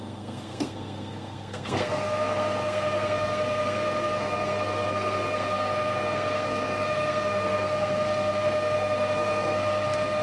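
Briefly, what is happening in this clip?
Metal lathe running: a steady gear whine over the motor hum as the spindle turns.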